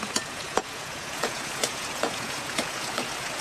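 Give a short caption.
Dogs crunching and gnawing cooked chicken bones.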